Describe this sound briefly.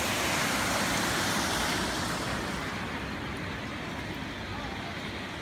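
Sea surf breaking and churning around a rocky shore, a steady rushing wash, with wind rumbling on the microphone.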